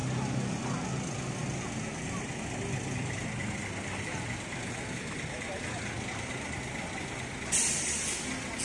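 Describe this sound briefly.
Diesel coach bus engine running at low speed as the bus manoeuvres.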